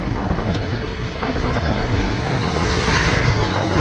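Wind buffeting the microphone of a moving rider, a steady low rumble with road noise underneath.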